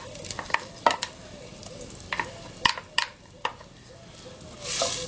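Wooden spoon knocking and scraping against a glazed clay bowl as chopped onion is tipped into hot olive oil in an earthenware pot: a string of sharp knocks, then a burst of sizzling about four and a half seconds in as the onion is stirred in the oil.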